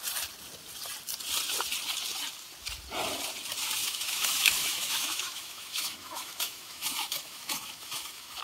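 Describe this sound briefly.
Belted Galloway cow browsing on tree leaves: foliage rustling and leaves and twigs tearing in an uneven run of faint crackles and clicks.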